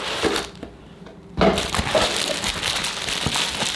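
Plastic bubble wrap crinkling and crackling as it is handled. The sound drops almost to nothing for a moment about a second in, then returns with a sharp thump followed by steady crinkling.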